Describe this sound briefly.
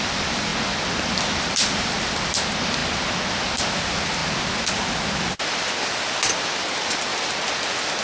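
Wood fire crackling: sharp, irregular pops over a steady hiss.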